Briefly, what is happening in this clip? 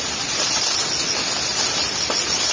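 Guava tree leaves and twigs rustling as branches are pulled and handled while picking fruit, with a few light clicks.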